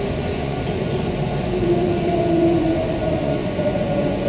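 Queensland Rail electric multiple unit heard from inside the car, running on the rails with a steady rumble. A whine falls slowly in pitch as the train slows into a station.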